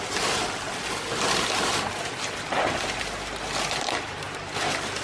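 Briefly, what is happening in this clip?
Large fan-palm fronds rustling and scraping as they are carried and handled.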